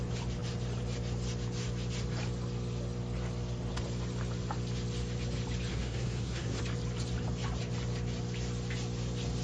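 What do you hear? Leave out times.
A stiff hand scrub brush scrubbing back and forth over the skin of a large olive flounder under running tap water, a continual rapid scratching over a steady low hum.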